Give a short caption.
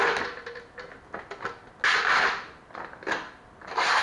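Clear plastic water tank of a DeLonghi PrimaDonna XS coffee machine being slid out and handled.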